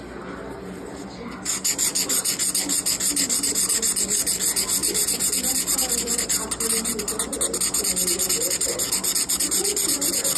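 Felt-tip marker scratching across paper in rapid back-and-forth colouring strokes, starting about one and a half seconds in.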